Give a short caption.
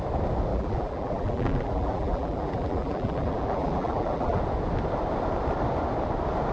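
Wind buffeting the microphone of a camera carried on a moving bicycle: a loud, steady rushing that slowly grows louder.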